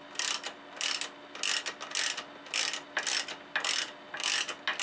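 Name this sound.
ratchet wrench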